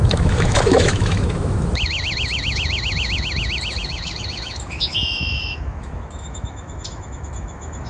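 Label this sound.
bird calls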